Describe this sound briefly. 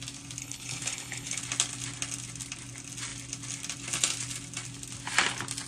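Egg and mushroom pieces sizzling in a small frying pan.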